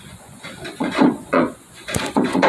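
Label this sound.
tool scraping wood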